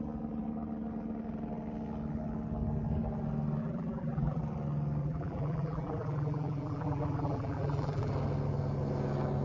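Light helicopter flying overhead: a steady drone of rotor and engine with a low hum, getting a little louder about two and a half seconds in.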